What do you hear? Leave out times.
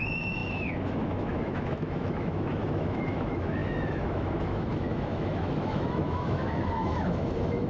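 Phoenix wooden roller coaster train rolling out and climbing the chain lift hill: a steady rumble of the cars on the wooden track with rapid, continuous clacking of the lift chain and anti-rollback dogs.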